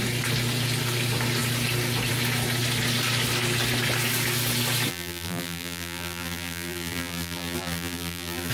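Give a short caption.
Chicken fat sizzling steadily in a stovetop pot, over a steady low hum.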